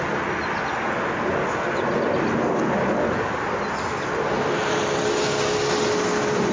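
Steady distant engine rumble that swells in the second half, with a held humming tone and rising hiss, as of a vehicle or aircraft passing, then eases off near the end.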